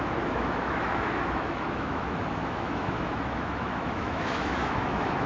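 Steady, even noise of motorway traffic on the M2 road bridges, with no single engine or horn standing out.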